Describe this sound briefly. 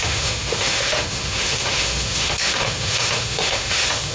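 Frog meat and spice paste sizzling in a stainless steel pot while a spatula stirs and scrapes it.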